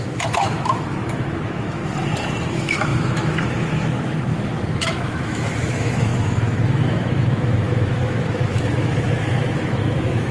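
Steady hum of street traffic, with a few sharp clinks of steel mugs and glasses being handled, the loudest cluster about half a second to half a second in and another single clink about four and a half seconds in.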